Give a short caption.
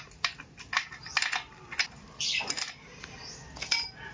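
Irregular clicks and taps of a screwdriver and fingers working a stiff spark plug cap off a gasoline chainsaw's engine, with short bird calls and chirps in the background.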